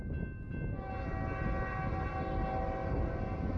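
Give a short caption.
Lead diesel locomotive of a Norfolk Southern coal train blowing its multi-chime air horn.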